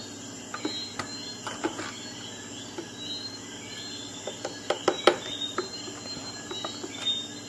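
A wooden spatula scrapes thick cake batter out of a bowl into foil loaf pans, giving soft scrapes and a few light knocks and clicks, the loudest cluster about four and a half seconds in. A faint, steady, high-pitched chirping repeats in the background.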